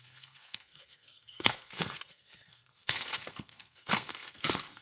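Dry bamboo stems and leaf litter being handled and broken: rustling with several sharp cracks and knocks spread through the few seconds.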